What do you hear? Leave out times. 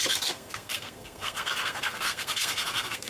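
Patterned paper and cardstock rubbed, slid and smoothed by hand on a cutting mat, in scattered bursts of dry scraping.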